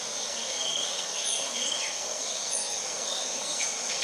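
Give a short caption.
Steady high-pitched insect drone, with scattered short bird chirps over it.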